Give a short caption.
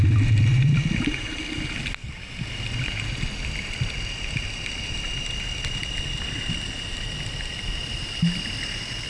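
Underwater ambience picked up by a submerged camera.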